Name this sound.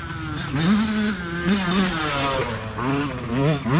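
dirt bike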